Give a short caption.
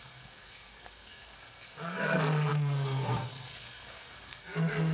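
Lion roaring.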